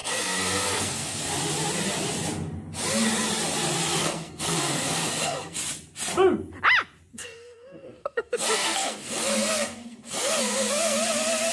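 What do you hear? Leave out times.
Hand-held power tool running in a series of bursts, about nine, with short stops between them and its speed revving up and down.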